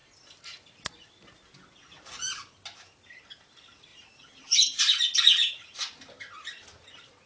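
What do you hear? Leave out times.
Budgerigars chattering: scattered short chirps and warbles.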